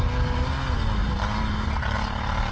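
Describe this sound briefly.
Can-Am Maverick side-by-side engine revving hard and held high while the vehicle spins circles with its front differential locked, tyres churning through wet grass and slush.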